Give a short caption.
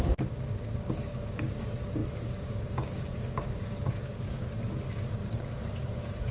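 Minced beef sizzling as it fries in a non-stick pan, stirred with a wooden spoon that scrapes and clicks against the pan.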